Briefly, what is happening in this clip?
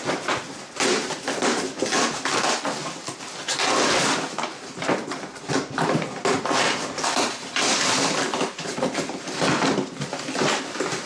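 Corrugated cardboard box being torn open by hand: repeated ripping and tearing bursts, two of them longer rips, amid rustling and scattered knocks.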